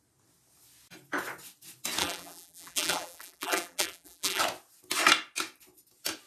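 Metal ladle stirring wet sago and banana in an aluminium kadai, scraping against the pan in about eight short strokes, starting about half a second in.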